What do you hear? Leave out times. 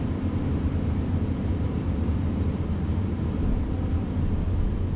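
A Cat next-generation hydraulic excavator's diesel engine and hydraulics run steadily, heard from inside the cab as a constant low hum. The boom and stick are moving on their own through a semi-automatic hydraulic calibration cycle.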